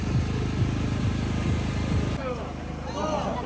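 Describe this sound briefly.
People's voices over a loud, steady low rumble.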